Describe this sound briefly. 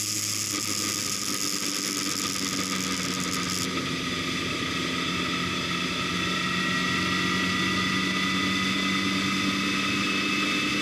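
Vehicle engine running at a steady speed while driving.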